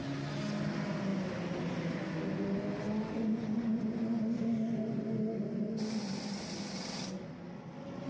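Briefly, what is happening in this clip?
GT race-car engines running in the pit lane, their pitch rising and falling.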